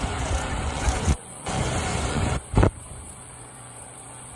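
Motorcycle riding along a street: wind buffets the microphone in heavy low gusts that cut in and out over the first three seconds, then settles to a quieter steady rush with the engine running underneath.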